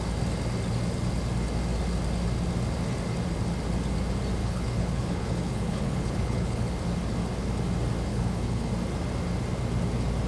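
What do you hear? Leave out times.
3D-printed planetary gear fidget spinner on open ceramic 608 bearings spinning freely after a flick, a faint high whirr that slowly dies away over a steady low hum.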